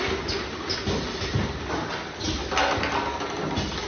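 Rotary bottle turntable running, its empty bottles clinking and rattling against each other and the guide rails at irregular moments over a low, steady machine hum.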